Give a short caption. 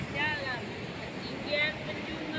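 River floodwater rushing steadily through a dam weir, a continuous even rush of water from a river in flood.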